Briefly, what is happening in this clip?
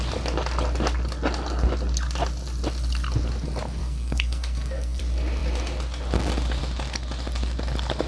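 Close-miked chewing and mouth sounds.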